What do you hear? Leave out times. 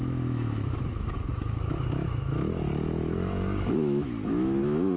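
Yamaha YZ450F dirt bike's single-cylinder four-stroke engine under way on a trail, its revs rising and falling steadily as the throttle opens and closes.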